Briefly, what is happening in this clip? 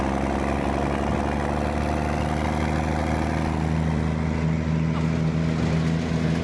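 M35 2½-ton military cargo truck's engine idling steadily.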